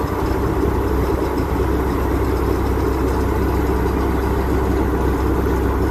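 Crane engine running steadily at idle while it holds a crash barrier section on its hook, an even low rumble with no changes.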